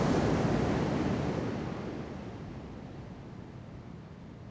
椰油村, Koto island - sound of the waves
In the beach, Sound of the waves
Zoom H2n MS +XY
Taitung County, Taiwan, 28 October 2014